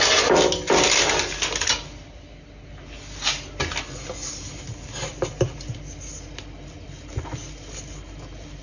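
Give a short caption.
Baking paper crinkling and rustling as it is pressed into a metal baking tray.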